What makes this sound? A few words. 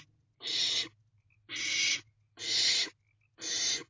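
barn owl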